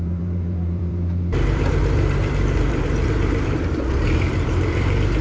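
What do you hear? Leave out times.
Diesel farm machinery running: the tractor and loader working a vertical feed mixer wagon as silage is loaded and fed out. A steady low engine hum that changes abruptly in pitch and loudness several times.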